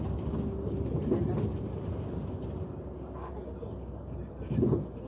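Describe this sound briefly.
Cabin noise of a Hyundai New Super Aerocity natural-gas city bus on the move.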